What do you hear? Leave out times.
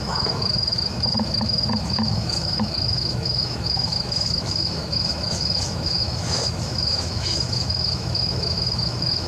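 Steady high-pitched trill of a night-singing insect, pulsing rapidly and evenly, over a low background hum.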